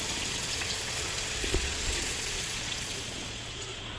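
Sliced bitter gourd, onion and green chillies sizzling faintly as they fry in coconut oil in a pan, with a few soft knocks about halfway through.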